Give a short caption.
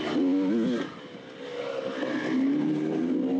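Dirt bike engine worked on and off the throttle in an enduro race.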